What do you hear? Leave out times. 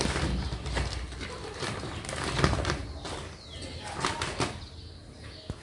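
Woven plastic sack rustling and crinkling on and off as two kittens paw at it, tug it and scramble under it, with a few sharp clicks.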